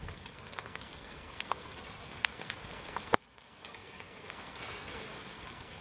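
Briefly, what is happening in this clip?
Steady rain hissing.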